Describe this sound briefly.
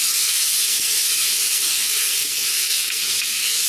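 Chopped onion sizzling in hot oil in a metal pot as it is sautéed: a steady hiss.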